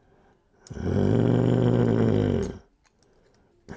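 A man's long, low, wordless vocal sound, held on one pitch for nearly two seconds starting about a second in. A light click of small knife parts being handled comes just before it, and another near the end.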